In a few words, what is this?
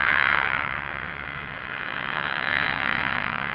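quad bike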